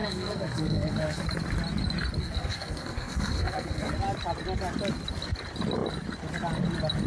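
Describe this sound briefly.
A herd of Amritsari goats bleating, with several quavering calls, over hoof steps and shuffling on dry ground. A thin steady high tone runs underneath.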